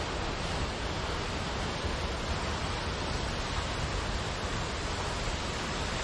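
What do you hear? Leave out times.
Waterfall water rushing in one steady, even, fairly loud stream of noise, with a deep low rumble beneath it.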